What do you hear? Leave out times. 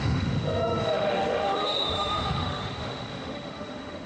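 Volleyball rally in a large echoing sports hall: the ball is struck and hit again and again with sharp thuds.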